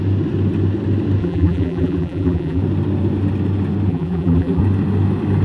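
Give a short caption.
Kubota DC-70 combine harvester's diesel engine running steadily with a deep drone while it cuts rice in a muddy field.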